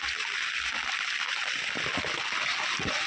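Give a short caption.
Heavy rain falling steadily, a dense patter of many small splashes.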